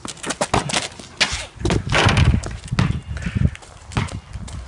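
A basketball bouncing on an asphalt driveway: a string of sharp, irregular thuds, the loudest about three seconds in.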